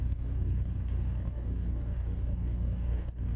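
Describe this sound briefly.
Cessna L-19/O-1 Bird Dog's Continental O-470 six-cylinder engine and propeller running at low taxi power, heard from inside the cockpit.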